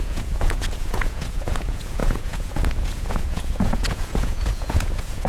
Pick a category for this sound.
Sound effects > Human sounds and actions